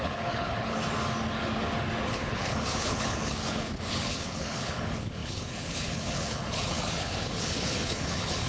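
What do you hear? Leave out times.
A heavy freight train's wagons rolling past on the rails in a steady rumble, with a few sharp clanks.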